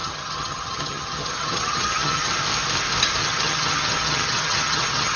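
Electric motor and gear drive of a Lionel BR-50 O-scale model locomotive running in place, a steady whine that climbs slightly in pitch and grows louder as it speeds up, with faint fast ticking from the gearing and one small click about halfway.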